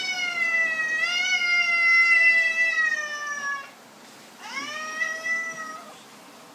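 Domestic cat giving a long drawn-out meow of about four seconds that rises at the start and falls away at the end, then a second, shorter meow about a second later.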